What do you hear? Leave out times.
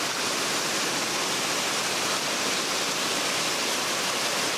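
Small ocean waves breaking in the shallows and washing up over a sandy beach: a steady rush of surf.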